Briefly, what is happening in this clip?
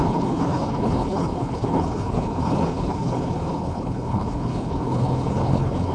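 Cessna 172's piston engine and propeller droning at low power, heard inside the cabin together with airflow noise.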